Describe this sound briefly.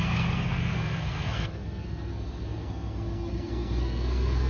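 A car engine running and accelerating.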